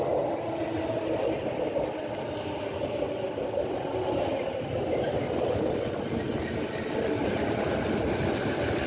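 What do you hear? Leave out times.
JR East E233-series electric train pulling in along the platform, with a rumbling run and a pitched whine from its motors and wheels.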